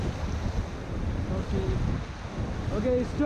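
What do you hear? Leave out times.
Rushing whitewater of the Indus River rapids around an inflatable raft, with wind buffeting the microphone in a low rumble.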